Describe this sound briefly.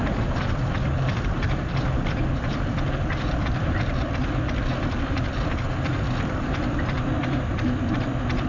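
A bicycle being ridden along a trail: steady rushing tyre and wind noise on the microphone, with a fast, even ticking running through it.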